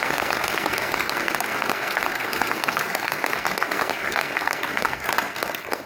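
Audience applauding, a dense crowd of handclaps that tapers off slightly near the end.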